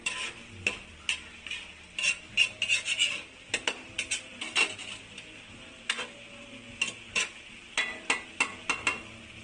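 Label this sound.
stirring food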